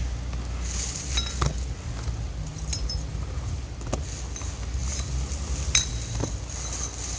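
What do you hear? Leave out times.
Scattered light metallic clinks and clanks at irregular intervals, a few with a brief ringing tone.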